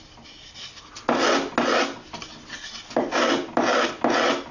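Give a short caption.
Edge of a thin luan plywood plate rubbed back and forth by hand on a sheet of 60-grit sandpaper, knocking down its sharp edges.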